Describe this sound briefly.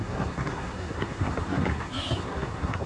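Wind buffeting the microphone on a Bajaj Pulsar 220 motorcycle at highway speed, a loud steady rumble with the single-cylinder engine and tyre noise underneath.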